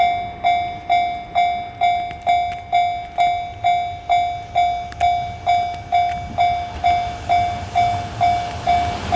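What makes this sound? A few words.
freight train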